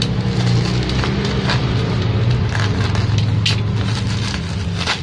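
Bubble-wrap packaging crackling and rustling as it is slit with a box cutter and pulled open by hand, in irregular sharp crackles over a steady low hum.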